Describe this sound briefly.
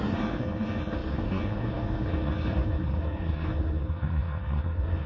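Bombardier CRJ regional jet's two rear-mounted turbofans at climb-out power as it passes overhead.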